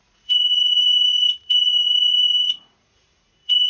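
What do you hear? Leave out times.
Built-in alarm buzzer of a Lyngsø Marine UMS 2100 basic alarm panel sounding a loud, high, steady-pitched beep.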